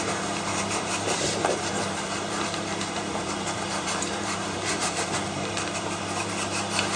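Soft, scratchy strokes of a pastel pencil on pastel paper as it shades a drawn branch, over a steady low hum.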